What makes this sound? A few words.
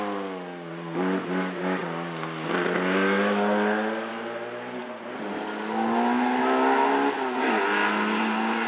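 car engine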